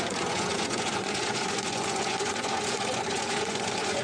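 Popcorn popping in a commercial popcorn machine's kettle: a dense, rapid crackle of kernels bursting as the full kettle overflows with popped corn, over a steady mechanical hum from the machine.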